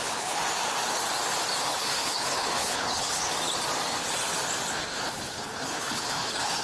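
A pack of 1/10-scale two-wheel-drive radio-controlled off-road buggies racing: a steady whirring hiss of motors and tyres, with faint high motor whines coming and going as the cars pass.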